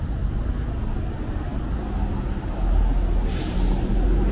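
Street traffic with a heavy vehicle's engine running close by, growing louder near the middle, and a short air-brake hiss a little past three seconds in.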